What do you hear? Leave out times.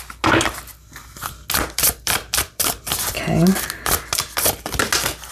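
Oracle cards being shuffled by hand.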